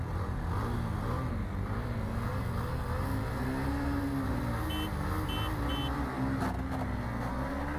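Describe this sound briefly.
125 cc single-cylinder motorcycles accelerating hard from a standing start in a drag race.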